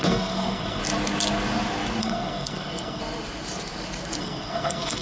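Small clicks and taps from hands handling a smartphone's internal parts as they are pressed and fitted into the frame. A sharp click about a quarter second in is the loudest, with fainter clicks about one and a half seconds in and near the end.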